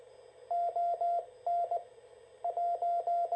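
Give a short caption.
Morse code (CW) signal received on a Ten-Tec T-Kit 1056 direct-conversion receiver: a single steady beep tone keyed on and off in dots and dashes over faint band hiss.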